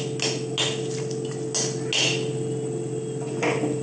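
A metal spatula stirring bay leaves, a dried red chilli and panch phoron in hot oil in a metal kadai gives about six sharp, irregularly spaced clicks over a steady low hum; the loudest comes a little past two seconds in.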